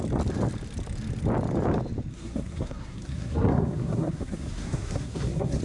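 GT Avalanche hardtail mountain bike ridden over a dirt trail: tyres crunching on sand and leaves, with the bike rattling over bumps, loudest about one and a half and three and a half seconds in. A steady low rumble runs underneath.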